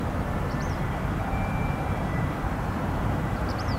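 Steady low outdoor rumble, with two short high chirps, one about a second in and one near the end.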